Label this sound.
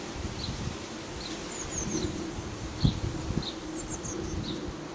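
blue tit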